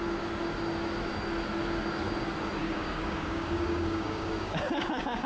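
Stick vacuum cleaner running, its motor giving a steady hum with a high whine.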